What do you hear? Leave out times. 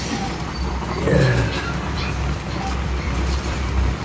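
Metal spatula tossing noodles and cabbage in a large aluminium wok.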